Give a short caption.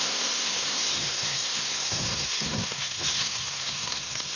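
Chicken pieces sizzling as they fry in hot oil in a wok, with utensils scraping and clicking against the pan.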